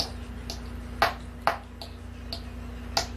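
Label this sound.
clicks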